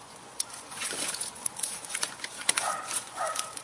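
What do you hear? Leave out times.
Small campfire of dry brush and fatwood crackling and popping as sticks are laid on it, with sharp snaps scattered throughout.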